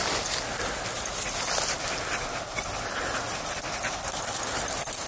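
Light crunching and rustling steps through dry, cut grass stubble, with a run of sharper crackles near the end.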